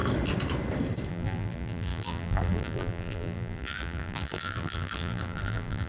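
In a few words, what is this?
snack bar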